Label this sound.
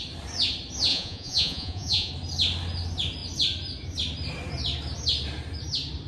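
bird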